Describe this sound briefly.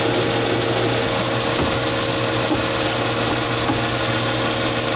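Mini lathe running steadily at about 845 rpm while a drill bores a pilot hole through the workpiece, with a steady hum and a constant high-pitched whine from the machine.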